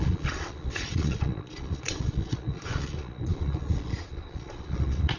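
Pages of a paperback picture book being turned and handled by hand: soft paper rustling with a couple of light taps, over a low rumble.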